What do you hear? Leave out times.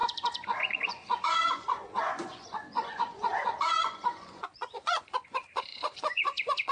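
Chickens: a rooster crowing, and a long run of quick, repeated clucks.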